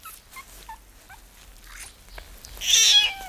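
Suckling kitten giving one loud, high-pitched mew about three seconds in, falling in pitch, after a few faint squeaks.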